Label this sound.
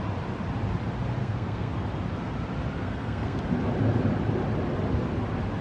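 siren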